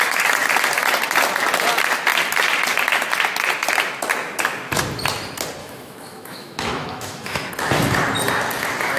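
Spectators clapping and applauding between points at a table tennis match, a dense patter of hand claps that dies away about four seconds in, leaving a quieter hall murmur.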